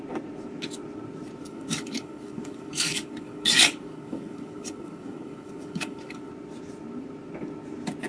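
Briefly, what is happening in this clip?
Spatula spreading and scraping buttercream over a baked honey-cake layer: soft, scattered scraping strokes.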